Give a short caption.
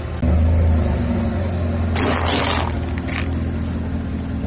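Car engine running steadily at low speed as its tyre rolls over and crushes plastic toys.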